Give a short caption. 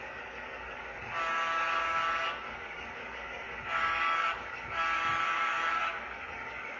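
HO scale model diesel locomotive's onboard sound.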